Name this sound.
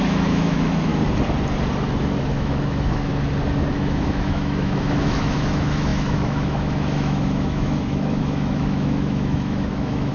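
boat engine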